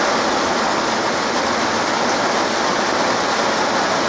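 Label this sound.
rain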